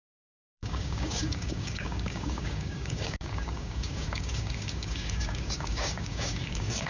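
Silence for about a second, then a cat eating from a plate: scattered small chewing and licking clicks over a low steady rumble.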